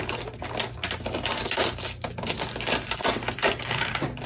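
Clear plastic blister tray clicking and crackling as fingers pry accessories out of it: a run of irregular sharp clicks, the loudest a little under two seconds in.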